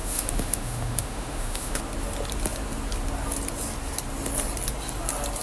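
Plastic parcel wrapping crinkling and rustling as it is handled, with many small crackles and clicks over a low steady hum.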